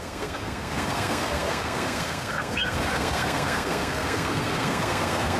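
Sea ambience: a steady wash of waves and wind, with a few brief bird calls about two to two and a half seconds in.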